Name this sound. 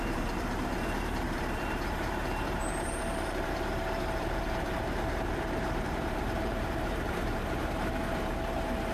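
diesel engine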